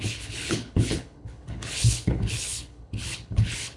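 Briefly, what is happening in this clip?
Hand-sanding a stained thin wooden windmill-tower frame with a sanding sponge: quick back-and-forth scratchy strokes.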